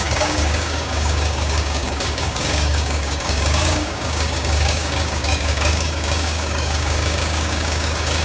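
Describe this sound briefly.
Vintage crawler tractor engine being started.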